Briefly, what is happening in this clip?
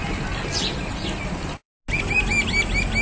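Small wild birds chirping.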